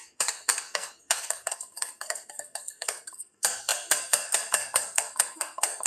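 A utensil beating a cream topping by hand in a ceramic bowl, clicking against the bowl several times a second, with a brief pause about three seconds in.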